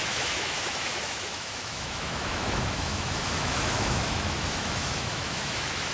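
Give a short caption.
Shallow sea waves washing in, with wind rumbling on the microphone.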